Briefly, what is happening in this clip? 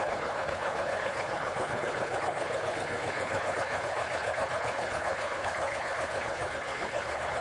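Honda VTX 1800's large V-twin engine idling steadily.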